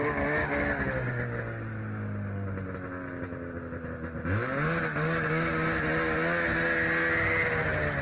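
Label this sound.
snowmobile engine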